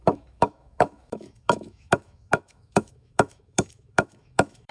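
Wooden pestle pounding garlic and black pepper in a mortar, a steady run of sharp knocks about two and a half a second. A voice starts near the end.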